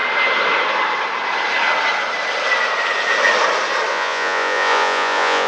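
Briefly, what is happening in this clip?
Lufthansa Airbus A319 jet airliner passing low overhead on landing approach.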